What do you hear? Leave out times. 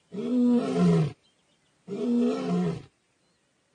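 A male African lion roaring.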